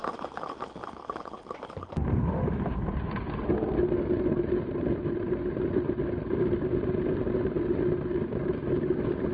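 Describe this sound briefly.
Golf balls pouring from a plastic bucket and clattering as they bounce and scatter on a tile patio.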